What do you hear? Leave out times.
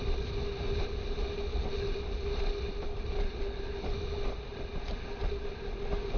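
Wind buffeting the action camera's microphone and water rushing and slapping under a windsurf board planing at speed, with a steady hum held under it.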